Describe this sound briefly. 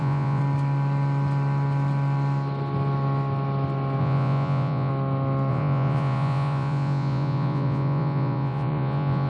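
Mazda RX-7's two-rotor 13B rotary engine, breathing through headers and straight pipes, heard from inside the cabin while cruising at a steady 4,000 rpm or so. Its loud, even drone holds one pitch throughout, with only slight drifts.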